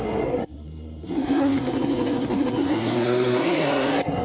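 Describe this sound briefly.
Cammed 6.0-litre LQ9 V8 of a Chevrolet Silverado pulling hard under acceleration, its note climbing in pitch in several runs. Heard mostly from inside the cab.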